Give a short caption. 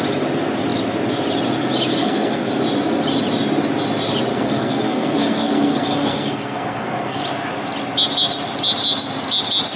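Nature-sounds soundtrack.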